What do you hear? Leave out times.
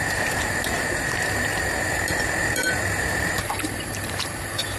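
Metal slotted skimmer scooping tangerine peels out of a pot of hot water and dropping them into a glass bowl of water: drips, small splashes and scattered clinks of metal on the pot and glass.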